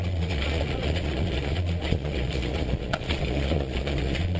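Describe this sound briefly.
Subaru rally car's flat-four engine running at steady, moderate revs, heard from inside the cabin over constant road noise, with small shifts in engine pitch as the car holds speed. The car is being driven on a flattened right front tyre with a bent control arm.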